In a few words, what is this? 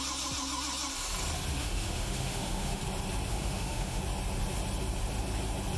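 boat engine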